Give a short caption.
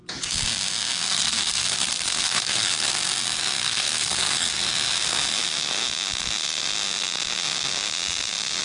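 MIG welder laying a long continuous bead with .030 wire on a low setting, the first pass that bridges a gap between the spring perch and the axle housing: a steady crackling hiss of the arc.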